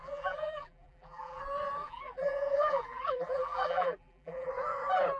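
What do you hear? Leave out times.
White domestic geese honking over and over, one call following another with brief pauses.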